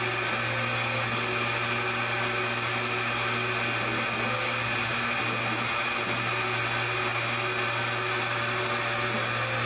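ProLIGHT 1000 CNC milling machine running a test G-code program under its new Mach3 controller: a steady motor whine and hum, with fainter tones coming and going.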